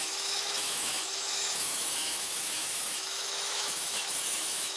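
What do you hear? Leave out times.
Electric angle grinder running, its disc grinding over a welded steel sculpture made from old hand tools.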